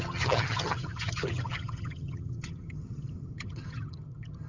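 Carp thrashing and splashing in shallow water as it is worked free of a landing net, hardest in the first second and a half, then smaller splashes and drips. A low steady hum underneath stops about halfway through.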